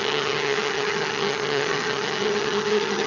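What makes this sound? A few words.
vacuum cleaner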